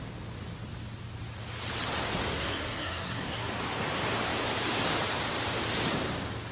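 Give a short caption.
Small surf breaking and washing up a sandy beach.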